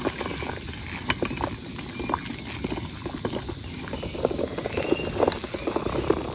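Water boiling hard in an aluminium mess tin over a gas camping stove: a dense, irregular run of bubbling pops.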